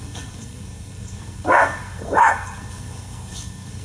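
A dog barking twice, two short barks about two-thirds of a second apart, over a steady low background hum.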